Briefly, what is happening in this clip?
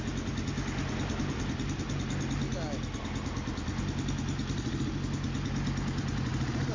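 Motorcycle engines, among them a 2012 Kawasaki Ninja 1000's inline-four through a Nojima aftermarket exhaust, idling steadily.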